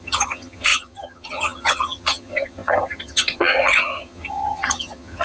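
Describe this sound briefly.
Close-miked chewing and lip-smacking of a mouthful of rice and boal fish curry eaten by hand.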